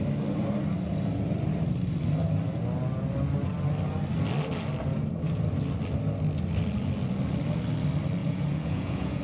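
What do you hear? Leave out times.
Many compact demolition-derby cars' engines revving up and down together, with repeated sharp metal crashes as the cars ram one another.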